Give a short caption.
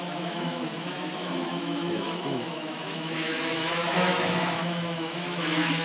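A quadcopter photo drone hovering and manoeuvring, its propellers giving a steady whirring hum whose pitch wavers as the motors adjust.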